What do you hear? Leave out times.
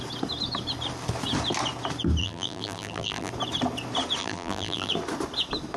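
A box of week-to-ten-day-old chicks peeping busily close up: a continuous stream of short, high cheeps, with small taps and scratches among them.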